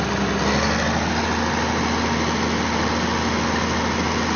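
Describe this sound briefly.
Caterpillar D6 bulldozer's 3306 six-cylinder diesel engine running steadily at idle.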